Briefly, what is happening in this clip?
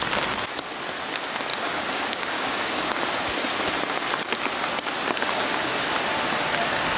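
Heavy rain falling, with many close drops tapping sharply.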